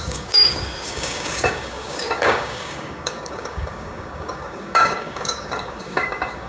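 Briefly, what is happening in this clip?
Irregular metal clicks and clinks as a refrigerant hose fitting is threaded onto the tap valve of an R-134a gas can.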